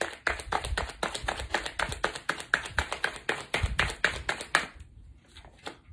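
Tarot deck being shuffled by hand: a quick run of card flicks and snaps, about six a second, stopping about four and a half seconds in.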